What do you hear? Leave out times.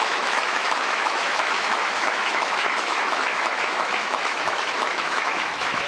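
A banquet audience applauding steadily after a key-to-the-city presentation.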